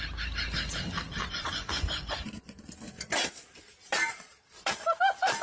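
A steel dog bowl clanking and scraping on tiled steps as a puppy stands in it and shoves it along, in several sharp separate clanks. Before that comes a steady low hum, and near the end a quick run of short high-pitched squeaks.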